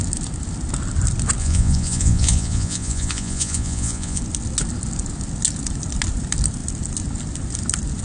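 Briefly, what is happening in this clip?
Bonfire of dry branches burning, crackling with frequent sharp pops over a low rumble that swells a few times.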